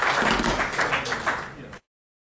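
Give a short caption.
Audience applauding: a dense patter of many hands clapping that tails off a little.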